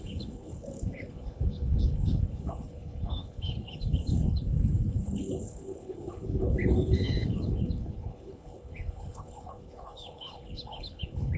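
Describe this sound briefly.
Small birds chirping in many short, scattered calls, over an uneven low rumble that swells and fades.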